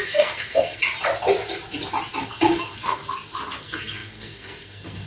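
Juice glugging out of a carton into a glass: a quick run of short gurgles that thins out about three and a half seconds in.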